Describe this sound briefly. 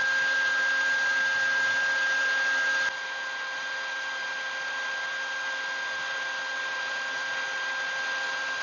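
Colorado Bee Vac bee vacuum running steadily with a whine, sucking bees off the comb through its hose. It slowly grows louder.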